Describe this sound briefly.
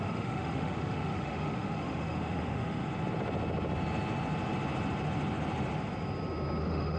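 Small helicopter in flight, heard from inside the cabin: a loud, steady engine and rotor noise with a low pulsing beat and several steady high whining tones.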